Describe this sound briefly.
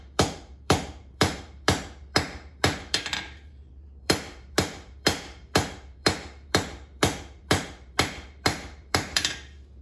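Blacksmith's hand hammer striking a red-hot steel tong rein on an anvil, easing its corners round.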